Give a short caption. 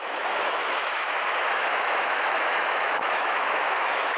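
Sea surf washing and breaking against a rocky shore, a steady hiss of water.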